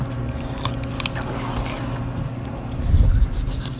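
Fillet knife slicing through mahi-mahi skin and flesh, with a few light clicks about a second in and a louder low thump a little after three seconds, over a steady low hum.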